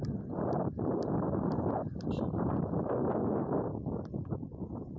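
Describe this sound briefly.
Wind buffeting the microphone in gusts.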